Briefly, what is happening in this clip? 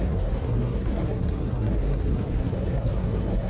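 Steady, loud wind rush and low rumble of a 2018 Honda Africa Twin DCT motorcycle under way, heard from the camera on the bike. The sound is even throughout, with no revving or gear changes standing out.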